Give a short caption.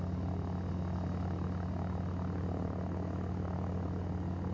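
Gyroplane propeller engines running on the ground: a steady low drone that holds the same pitch throughout.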